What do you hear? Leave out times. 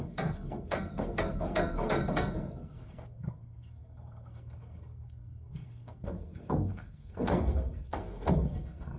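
Hand tools and metal pipe fittings being handled while a ball-valve and diverter assembly is fitted.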